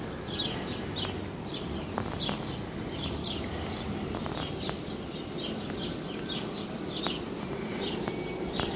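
Honeybees humming faintly around an open hive and a frame covered in bees. A bird chirps over and over above them, a few short falling chirps a second.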